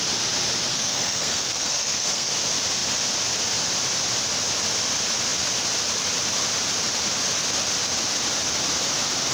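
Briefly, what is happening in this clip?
Waterfall and the shallow rocky stream below it rushing steadily.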